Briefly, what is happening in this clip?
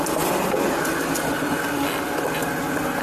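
Car cabin sound while driving slowly: steady engine and road noise.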